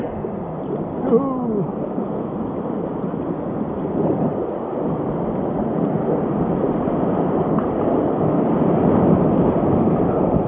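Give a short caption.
Whitewater of a river rapid in high spring flood, rushing and splashing around the kayak running it, with wind on the microphone.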